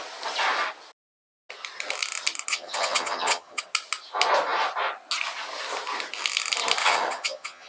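Handheld hot glue gun in use: irregular clicks and crackling as the trigger is squeezed and glue is laid onto wooden popsicle sticks, with light handling noise of the sticks and paper.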